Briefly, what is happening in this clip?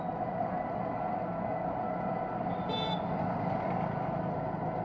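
Riding inside a moving electric auto-rickshaw: a steady electric-motor whine over road noise.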